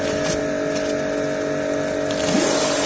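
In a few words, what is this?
pressure washer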